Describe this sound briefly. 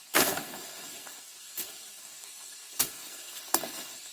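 A blade chopping through plant stems and woody undergrowth.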